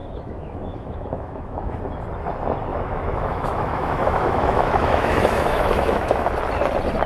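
A Land Rover Defender towing a caravan driving past on a gravel track, engine running and tyres on loose stones, growing louder to a peak about four and a half seconds in and then fading.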